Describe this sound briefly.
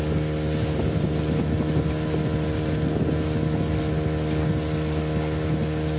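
Small motorboat's engine running steadily at cruising speed, a constant hum that holds one pitch.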